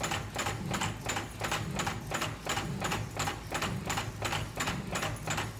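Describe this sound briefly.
Mechanical power press stamping metal parts at a fast, steady pace.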